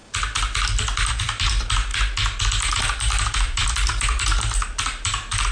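Rapid typing on a computer keyboard: a quick, continuous run of key clicks starting about a third of a second in, over a low steady hum.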